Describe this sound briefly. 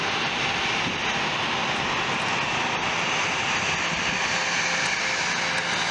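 Airbus A320's twin jet engines heard through landing approach and runway rollout.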